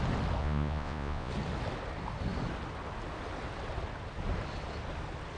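Small waves washing up and running back over a sandy beach, with wind buffeting the microphone.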